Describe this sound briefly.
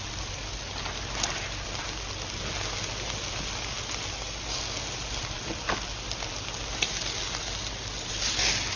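Chicken grilling in a wire grill basket over a charcoal fire, with an even sizzle and scattered crackles and pops from the coals. A steady low hum runs underneath.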